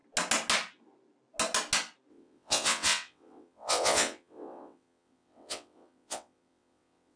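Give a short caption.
Small neodymium magnetic balls snapping together as rows and blocks of them are joined: sharp clicks in quick clusters of two or three.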